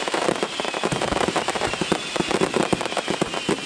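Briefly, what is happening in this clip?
Fireworks barrage.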